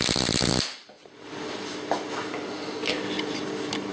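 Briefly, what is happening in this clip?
Ruhmkorff induction coil firing a spark across the gap between a pointed electrode and a flat metal disc: a loud, rapid buzzing crackle.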